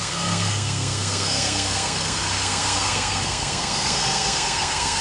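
Traffic on a rain-soaked road heard from inside a car: a low steady hum with the hiss of wet tyres and rain. It swells sharply at the start, then holds steady.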